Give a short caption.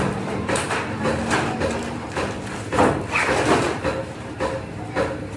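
Irregular knocks and taps of hand tools working sheet metal.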